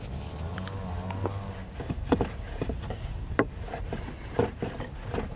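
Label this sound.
rolling pin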